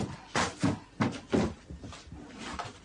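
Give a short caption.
Irregular thumps, knocks and rustles of a child scrambling off a bed and moving about a small room, in two busy spells with a quieter stretch between.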